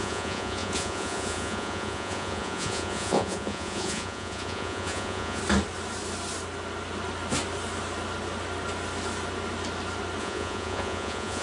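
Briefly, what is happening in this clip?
Broom sweeping a camper floor.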